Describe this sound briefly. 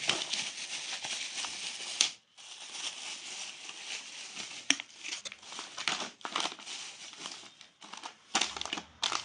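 Crinkling and rustling of plastic snack packets, potato chip bags and foil pouches, being handled and set down, in irregular bursts with short pauses between them.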